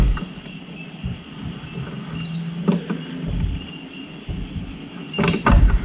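A pointed engraving tool scribing graduation lines into the rim of a metal dial ring on a mill-drill. It gives three short scraping, knocking strokes about three seconds apart, one for each line, over a faint steady hum.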